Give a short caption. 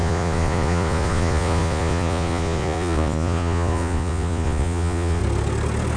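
A heavy engine running steadily at idle with a low hum.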